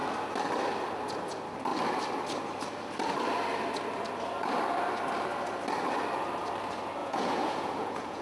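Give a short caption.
Tennis rally.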